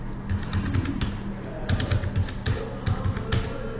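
Computer keyboard typing: a quick, irregular run of about ten key clicks as a string of digits is entered. A steady low hum sits underneath.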